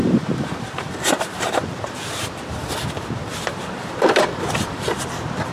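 Plastic engine shroud of a Briggs & Stratton twin-cylinder engine being handled and pressed into place: scattered clicks and knocks, the loudest a sharp knock about four seconds in.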